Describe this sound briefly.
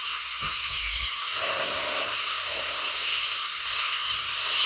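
A steady high-pitched hiss.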